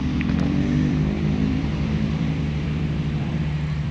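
Engines running: a steady low hum, with a second engine note shifting in pitch during the first two seconds.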